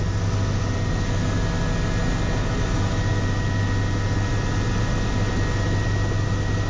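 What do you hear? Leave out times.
Helicopter in level flight heard from inside the cabin: a loud, steady drone of engine and rotor, with a strong low hum and several steady higher tones above it.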